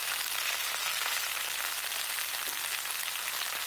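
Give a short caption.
Wet spinach leaves frying in hot olive oil in a pan: a loud, steady sizzle that eases a little as the leaves wilt.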